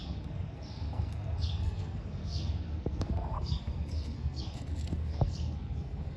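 A bird chirping over and over, short high chirps one or two times a second, over a low steady rumble.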